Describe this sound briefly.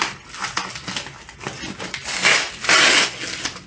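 Clear plastic stretch-wrap being torn and pulled off a cardboard parcel: a long run of irregular crinkling and crackling.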